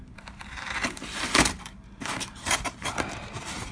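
Packing tape being peeled off a polystyrene packing lid and the lid pulled free, a run of irregular tearing and scraping noises starting about a second in, loudest near the middle.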